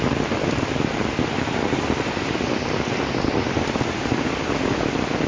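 Heavy downpour: a loud, steady rush of rain falling on standing floodwater and leaves, thick with the patter of individual drops.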